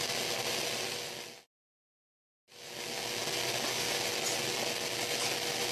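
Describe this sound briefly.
Bunsen burner gas flame burning with a steady hiss and a faint steady hum.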